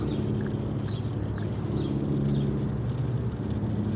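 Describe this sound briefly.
Small birds chirping now and then in short, sharp notes over a low outdoor background, with the hoofbeats of a horse trotting on arena sand.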